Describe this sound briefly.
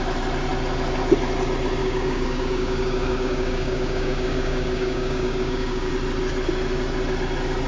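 Steady hum of an engine idling.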